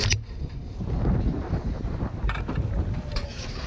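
Wind buffeting the camera's microphone with a loud, uneven rumble, broken by a sharp clatter right at the start and a few short clacks in the second half, from equipment and the chairlift loading area.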